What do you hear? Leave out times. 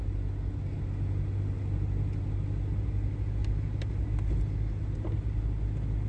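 Steady low rumble of a car driving on a wet road, engine and tyre noise heard from inside the cabin, with a few light clicks.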